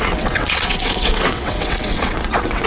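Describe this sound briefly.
A person chewing crispy fried chicken wings, a steady run of small crunches and wet chewing clicks.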